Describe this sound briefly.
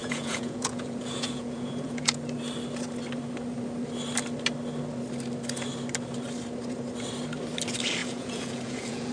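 Paracord being threaded and pulled through the metal grommets of a canvas stock cover: faint scattered clicks and rustles over a steady low hum.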